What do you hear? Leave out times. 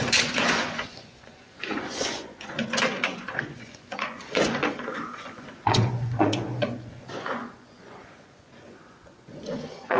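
Irregular rustling, clicking and clattering from gloved hands working stiff wires and a crimping tool inside a metal electrical panel enclosure, with several louder bursts of handling noise.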